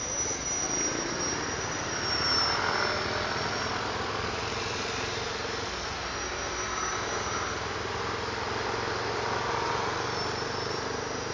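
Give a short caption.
Motorcycle engine running while riding in traffic, heard from the rider's seat over wind and road noise. The engine note climbs gradually.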